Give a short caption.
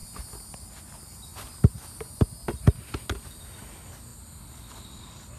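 Insects trilling steadily in the background.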